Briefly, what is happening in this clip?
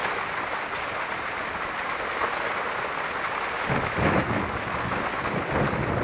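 Steady rain falling.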